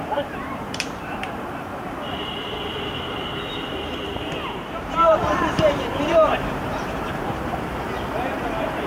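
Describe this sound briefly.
Open-air football pitch sound.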